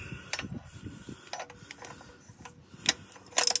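Scattered metal clicks and clinks of a socket, extension and ratchet being fitted onto the hex cap of a plastic canister oil filter housing, with a quicker run of clicks near the end.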